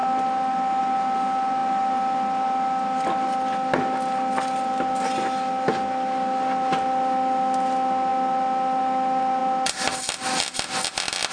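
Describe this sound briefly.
Wire-feed (MIG) welder arc crackling as a nut is welded onto a broken steel bolt stub.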